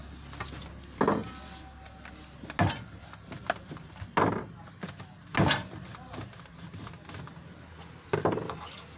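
Five loud, sharp knocks, each with a short ringing tail, spaced irregularly about one to three seconds apart. A few fainter clicks fall between them.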